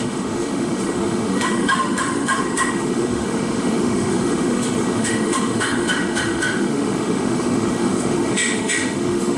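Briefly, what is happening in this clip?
A propane forge burner runs steadily throughout.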